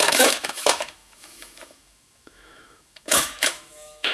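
Buzzbee Air Max 10 air-pressure dart blaster being pumped up, the last of 15 pump strokes going at about three a second until about a second in. About three seconds in it fires with a sharp crack, followed by a second click and a short hiss.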